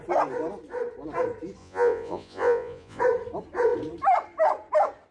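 Dog barking repeatedly, about two barks a second; from about four seconds in the barks come louder and sharper.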